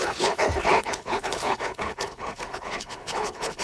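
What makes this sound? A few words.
dog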